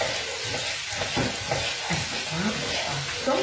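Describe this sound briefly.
Mushrooms and asparagus tips sizzling steadily in oil in a frying pan, with a few soft knife strokes on a wooden cutting board as squid is cut.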